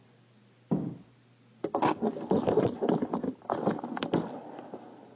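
Collapsed aluminium telescoping ladder being handled and set down: a thump about half a second in, then a quick run of sharp metallic clacks and knocks for a couple of seconds, fading into a rustle.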